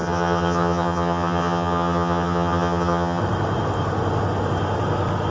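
Steady low machinery drone with a constant deep hum, unchanging throughout, with faint high chirps above it.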